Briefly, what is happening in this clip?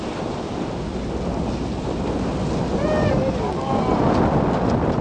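Wind buffeting the microphone and water surging and rushing around the stern of a sportfishing boat backing down hard, over a low engine drone.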